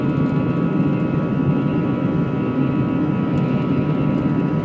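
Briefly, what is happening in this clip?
Airliner jet engines heard from inside the cabin during the takeoff run.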